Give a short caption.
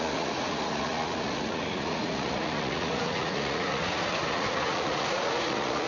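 A pack of sprint cars' V8 engines racing on a dirt oval, a steady loud drone whose pitch keeps rising and falling as the cars power down the straights and back off into the turns.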